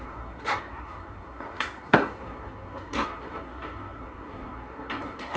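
A handful of short, sharp clicks and knocks at irregular intervals, the loudest about two seconds in: handling noise from tools, probe leads or parts being worked with by hand.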